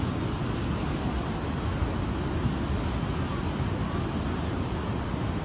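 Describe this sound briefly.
Muddy floodwater rushing and churning past a riverbank: a steady, even rushing noise.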